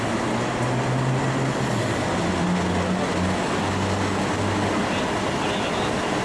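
Hitachi hydraulic excavator's diesel engine running under load as its arm lowers a dismantled sign panel, its low note shifting in pitch several times over a steady background noise.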